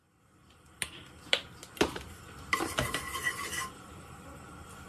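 Cookware knocking and clinking at the stove: a wooden spatula and plate against a frying pan on a gas hob, about four sharp knocks, then a short ringing clatter about three seconds in.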